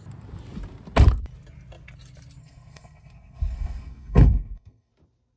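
Two dull thumps about three seconds apart over a low rumble, typical of a handheld phone's microphone being knocked and handled. The sound cuts off suddenly near the end.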